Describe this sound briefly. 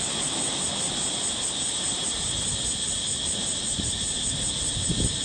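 Small ocean waves washing in over shoreline rocks, a steady wash, under a constant high-pitched chorus of insects.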